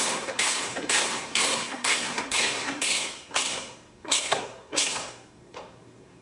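Hand ratchet wrench clicking in short back-and-forth swings, about two a second, as it snugs down the screws of a carbon fiber trim panel; the clicking stops a little past four and a half seconds in, with a few lighter clicks near the end.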